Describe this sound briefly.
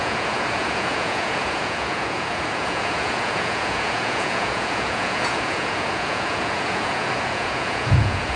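Steady, even rushing noise throughout.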